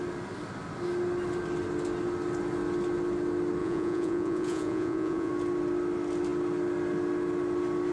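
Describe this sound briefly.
Von Roll Mk III monorail train running, heard from inside the car: a steady electric whine over rumbling running noise.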